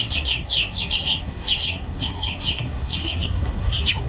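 Young chickens peeping: a rapid, continuing run of short, high cheeps, each falling in pitch, several a second in little clusters.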